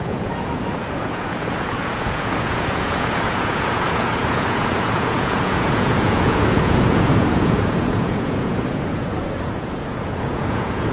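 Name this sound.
water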